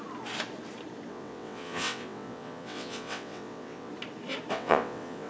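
Aluminium foil crinkling in a few short, separate rustles as cooked squirrel pieces are lifted out of it and set on a paper plate.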